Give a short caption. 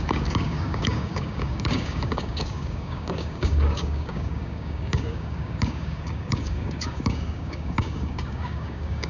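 A basketball dribbled on an outdoor hard court: sharp single bounces at an uneven pace, with short pauses between runs of dribbles.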